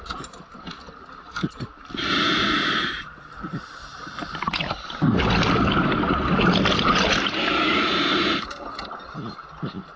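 A scuba diver breathing through a regulator underwater: a short hiss of inhalation about two seconds in, then a long, louder rush of exhaled bubbles from about halfway through.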